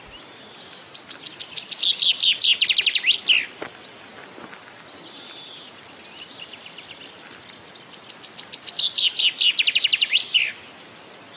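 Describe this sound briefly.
A bird's call.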